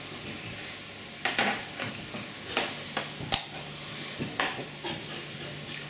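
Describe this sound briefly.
Kitchen clatter of a plate and utensils.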